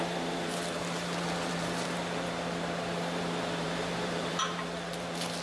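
A steady mechanical hum from a running machine, a constant low drone with a hiss over it. There is one brief click about four and a half seconds in.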